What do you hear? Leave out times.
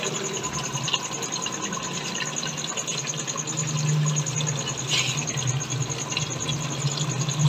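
Chicken and tindi (apple gourd) curry simmering in a pot while a steel ladle stirs through it, scraping and knocking against the pot now and then.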